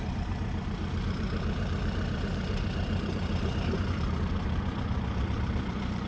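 Kubota L4708 tractor's diesel engine running steadily and loudly while it pulls a disc plough through the soil.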